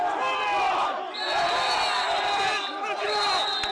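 A group of men shouting and yelling over one another while cheering on a tug-of-war. A high, steady shrill note cuts in about one and a half seconds in, holds for over a second, and comes back briefly near the end.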